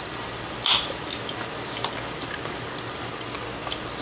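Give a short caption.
Metal fork clicking against a ceramic bowl while eating, a few scattered sharp clinks with quiet chewing between.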